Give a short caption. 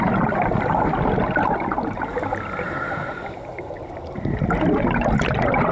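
Scuba regulator breathing.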